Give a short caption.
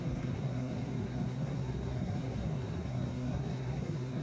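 Steady low drone of a city bus's engine idling, heard from inside the passenger cabin.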